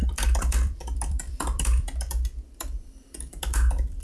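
Typing on a computer keyboard: a quick, irregular run of keystrokes with a short pause a little after three seconds in.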